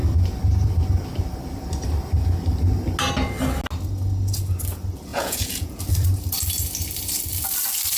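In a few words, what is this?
frying pan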